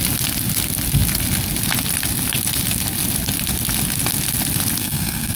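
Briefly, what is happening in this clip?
Bonfire of dry palm fronds burning: frequent sharp crackles and pops at irregular moments over a steady rushing hiss of flame.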